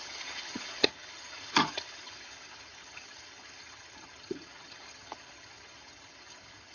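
Fermented soybeans and ginger sizzling in a steel wok as a metal ladle stirs them, the sizzle fading slowly. The ladle clinks sharply against the wok about a second in and twice near two seconds, with lighter taps later.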